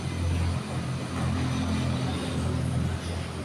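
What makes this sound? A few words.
vehicle engine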